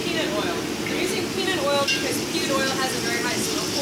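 Eggplant frying in hot oil in a pan: a steady sizzle under a person's voice.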